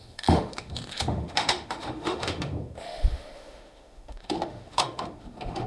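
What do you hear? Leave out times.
Aluminium spirit level handled and set against a welded steel upright and its plates.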